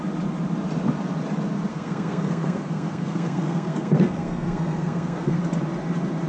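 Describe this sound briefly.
Fleece cage liners being handled and smoothed down by hand, with a few soft knocks, over a steady low hum.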